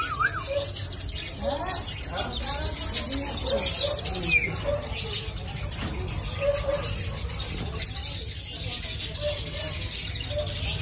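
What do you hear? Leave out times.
Many small cage birds chirping and twittering at once, without a break.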